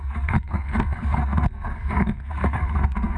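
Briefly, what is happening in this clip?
Water rushing and splashing against an Original Windsurfer board's hull, an uneven rush broken by many short splashes, with wind buffeting the microphone of the board-mounted camera.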